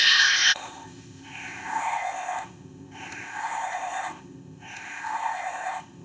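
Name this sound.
toy cow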